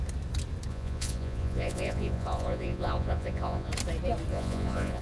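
Muffled speech from a person talking in the middle of the stretch, over the low steady hum of the stopped car's idling engine, with a few sharp clicks.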